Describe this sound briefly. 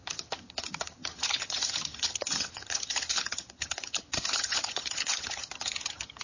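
The plastic wrapper of a pack of rusks crinkles and rustles as hands squeeze and handle it, in stretches broken by short pauses.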